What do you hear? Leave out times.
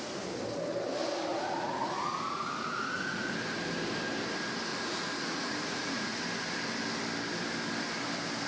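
Tunnel car wash machine running: a loud, steady rushing noise with a low motor hum.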